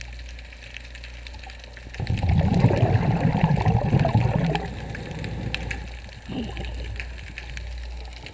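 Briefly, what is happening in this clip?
A diver's exhaled breath bubbling out of a regulator underwater, close to the microphone.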